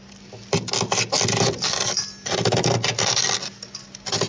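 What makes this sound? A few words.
spoon scraping frost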